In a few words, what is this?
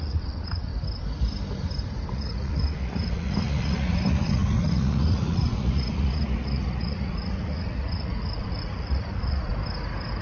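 insect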